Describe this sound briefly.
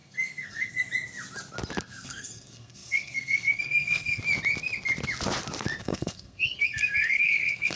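Cockatiel whistling: short rising and falling whistled phrases repeated again and again, with a few sharp clicks in between.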